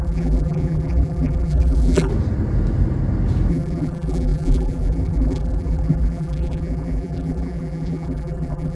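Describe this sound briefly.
A car's engine and tyres making a steady low rumble, heard from inside the cabin as it moves slowly. Scattered light clicks sound over it.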